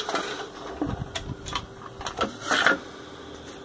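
Handling noise: scattered clicks, knocks and rustles, loudest at the very start and again about three seconds in, over a faint steady hum.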